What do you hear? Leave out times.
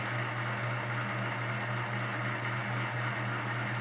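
Laguna MPLAN25 planer's powered table-lift motor running with a steady hum as it drives the table to the 1-inch preset.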